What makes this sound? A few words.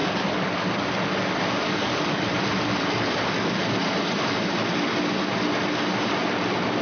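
ambient noise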